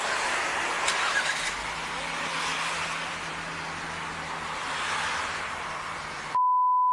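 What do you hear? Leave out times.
Cars passing on the road.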